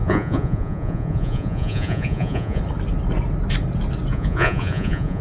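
Liquid poured from a shaker bottle into a glass mug packed with ice cubes, trickling and splashing over the ice, with a few sharp clicks along the way.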